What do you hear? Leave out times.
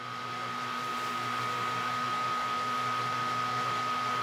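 Milling machine spindle motor switched on with a sharp clunk, running with a steady hum and high whine while drilling holes in a steel flywheel blank.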